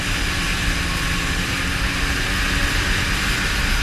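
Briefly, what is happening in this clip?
Ski-Doo snowmobile engine running steadily as the sled cruises along a trail.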